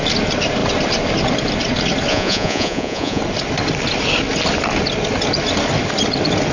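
Small stones crunching and clicking under the tyres of a 1/10-scale RC rock crawler as it creeps over gravel, with a steady hiss underneath.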